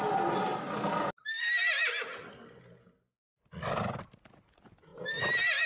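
A tiger's roar cuts off sharply about a second in. Then a horse whinnies twice, a wavering call that falls in pitch, with a few galloping hoofbeats between the two whinnies.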